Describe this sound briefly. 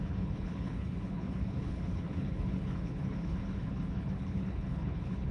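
Cabin noise of an Airbus A319 taxiing: a steady low rumble from the idling engines and rolling airframe, with a faint steady whine.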